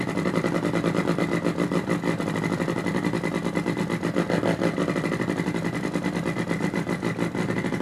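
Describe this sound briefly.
Artificial engine sound played through a bookshelf speaker, made by function generators in sweep mode driving a small amplifier.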